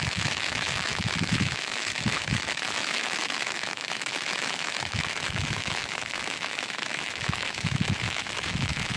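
Steady rain patter, a dense hiss of fine drop ticks, with low muffled sounds coming and going underneath.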